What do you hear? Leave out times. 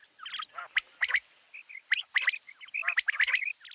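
Common quail calling: clusters of short, sharp chirping notes repeated over and over, with a few lower notes sliding downward in between.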